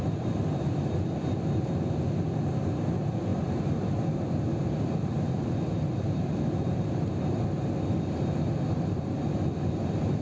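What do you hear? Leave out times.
Steady roar of a jet airliner's turbofan engines and airflow heard inside the passenger cabin in flight, a constant low rumble.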